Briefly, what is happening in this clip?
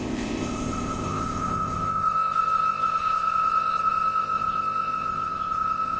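CNC lathe machining a steel rebar coupler.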